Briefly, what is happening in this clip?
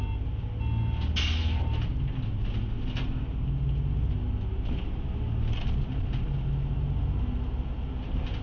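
City bus heard from inside as it pulls away.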